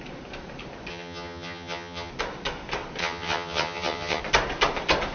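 Running footsteps of two sprinters on a hard tiled hallway floor: quick, even footfalls, about five a second, growing steadily louder as the runners approach.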